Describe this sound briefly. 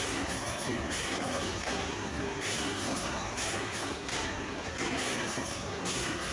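Candle-refill production line running.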